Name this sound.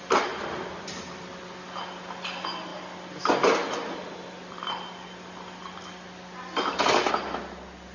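metal wheel hub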